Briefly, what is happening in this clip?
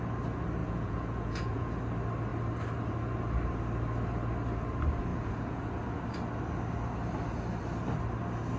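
Inside the cab of an Odakyu 8000 series electric train running and slowing into a station.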